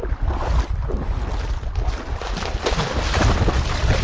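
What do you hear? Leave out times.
Wind buffeting the microphone throughout.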